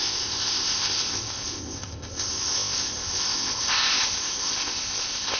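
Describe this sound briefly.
Electric arc welding on a cast aluminium Allison transmission case: a steady buzzing hum with a hiss.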